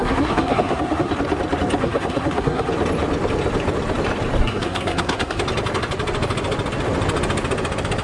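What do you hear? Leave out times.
Scale-model steam road engines running past, their exhaust beating in a fast, even rhythm.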